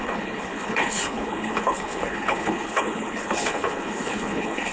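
Wooden spatula stirring boiled macaroni in a non-stick frying pan: scattered light scrapes and knocks against the pan, the sharpest about a second in.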